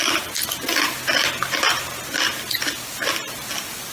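Chewing crisp roasted snack sticks: a run of faint crunches, two or three a second, that die away after about three seconds.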